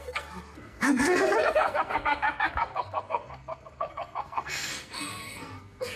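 People laughing hard. A burst of rapid, repeated 'ha-ha' pulses starts about half a second in and lasts about three seconds, then trails off into quieter giggling.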